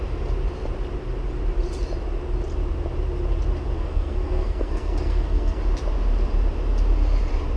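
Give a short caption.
Steady low rumble of road traffic carried through a concrete culvert, with a few faint clicks and taps scattered through it.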